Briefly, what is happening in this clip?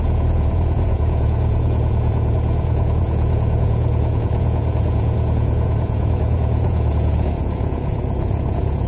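The piston engine and propeller of a single-engine light airplane run at low taxi power with a steady drone.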